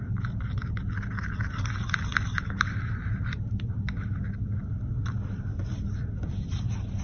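Plastic palette knife stirring and scraping acrylic paint in a plastic palette well: soft scrapes and quick small clicks, busiest in the first half and thinning out later, over a steady low room hum.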